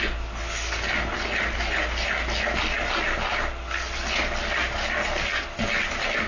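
A fork stirring flour and melted butter in a plastic mixing bowl: faint, repeated scraping strokes, about two a second.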